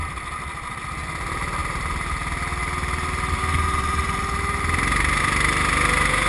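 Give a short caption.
Kart engine heard from onboard, running and accelerating as the kart pulls away and laps, its pitch climbing in several long rises.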